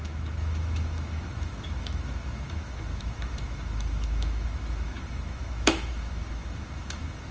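Light clicks of the push buttons on a DBR01-X fireworks firing-system remote being pressed one after another, then one much louder sharp click about five and a half seconds in as the red rocker power switch is flipped.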